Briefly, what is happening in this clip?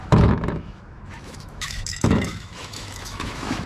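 Rubbish being rummaged by hand in a wheelie bin.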